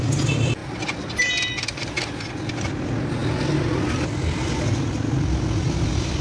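Motor vehicle engine noise with a steady low rumble, and a short horn toot about a second in.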